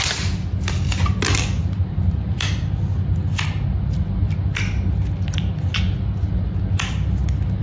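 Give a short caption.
Snap-on lid of a small plastic slime tub being pried open.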